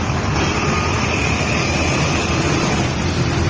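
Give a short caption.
Steady traffic noise of trucks, with engines running under a dense rushing sound that holds evenly throughout.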